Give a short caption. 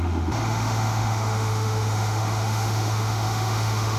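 Komatsu D53A crawler bulldozer's diesel engine running hard and steady while the blade pushes earth.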